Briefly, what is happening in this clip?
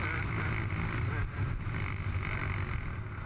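Dirt bike engine revving hard while being ridden.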